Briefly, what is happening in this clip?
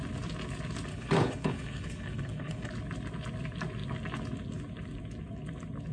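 Soup boiling steadily in a stainless steel saucepan on a gas stove.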